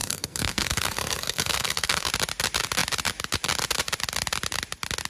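Ground fountain firework spraying sparks: a steady hiss thick with rapid crackling.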